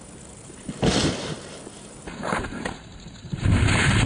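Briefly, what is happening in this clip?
A cat's scrambling paws and a cardboard box skidding and scraping on a wooden floor, in several short bursts.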